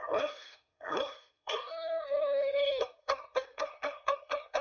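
A man imitating a dog: two short barks, then one long howl held at a steady pitch, breaking about three seconds in into a quick run of yips, about four a second.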